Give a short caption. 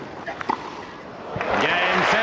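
Tennis ball struck back and forth with rackets, a string of sharp pops, between three bursts of crowd applause that each stop abruptly.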